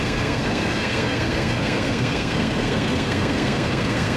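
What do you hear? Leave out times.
Norfolk Southern freight train rolling past, a loud, steady noise of railcar wheels on the rails.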